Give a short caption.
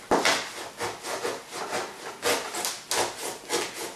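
Knife blade sawing through the packing tape on top of a cardboard box.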